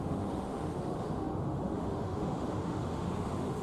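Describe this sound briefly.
Steady wind on the microphone over the wash of the sea.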